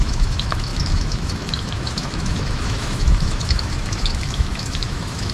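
Hot oil sizzling and crackling steadily as a batch of crumbed coral trout shallow-fries in a wok, with a low rumble beneath.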